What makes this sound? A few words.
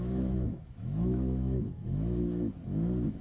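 engine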